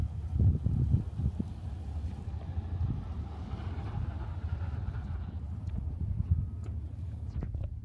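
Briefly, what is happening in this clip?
Quantum 614 power wheelchair driving on concrete: its electric drive motors running and solid tyres rolling, with wind buffeting the microphone.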